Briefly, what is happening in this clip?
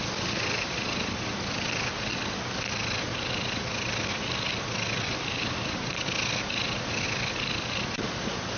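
Domestic cat purring steadily.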